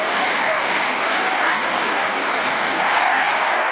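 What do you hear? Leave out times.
Class 43 High Speed Train passing through a station at speed.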